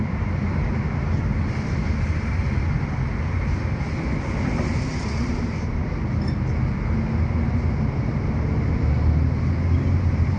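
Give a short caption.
Cabin noise of a city bus driving along: a steady low engine and road rumble.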